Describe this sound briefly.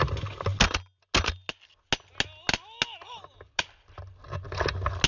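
A quick string of sharp cracks and knocks over a low wind rumble.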